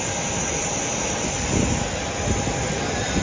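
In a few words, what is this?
jet engine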